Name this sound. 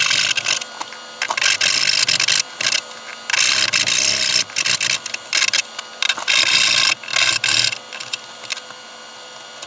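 hand saw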